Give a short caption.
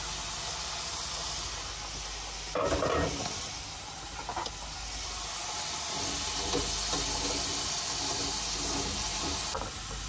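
Potato fries deep-frying in hot oil in a wire mesh frying basket: a steady sizzle.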